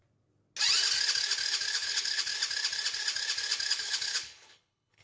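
Electric starter cranking a 110cc Chinese ATV's single-cylinder four-stroke engine for a compression test, throttle wide open and the gauge in the spark plug hole so it does not fire. The starter's whine rises as it spins up and then holds steady over a quick, even chugging of compression strokes, starting about a second in and dying away near the end.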